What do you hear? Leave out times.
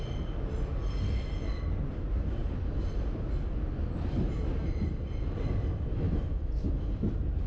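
New York City subway train running through a tunnel, heard from inside the car: a steady low rumble, with the wheels squealing on the rails several times.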